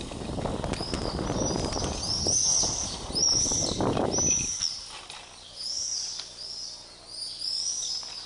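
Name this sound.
bird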